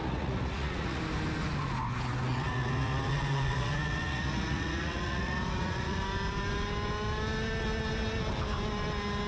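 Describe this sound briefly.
IAME KA100 100cc two-stroke kart engine heard up close onboard at full throttle, its pitch climbing steadily along the straights.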